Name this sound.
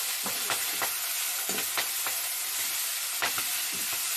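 frying greens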